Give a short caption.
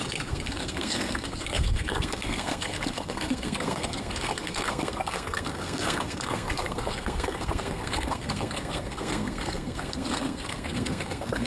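Hungarian Mangalica pigs feeding and rooting in a dirt pen: a faint, irregular run of crunching, chewing and snuffling on food scraps and soil.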